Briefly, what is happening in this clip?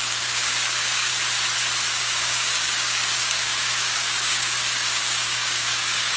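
Cubed chicken sizzling steadily in hot oil in a nonstick frying pan, over a steady low hum.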